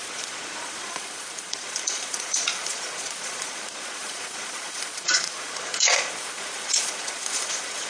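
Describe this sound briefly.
Scattered handling noises of hands working on motorcycle parts.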